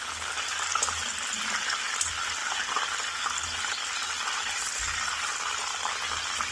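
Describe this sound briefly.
Breaded chicken rolls frying in shallow hot oil in a pan: a steady crackling sizzle.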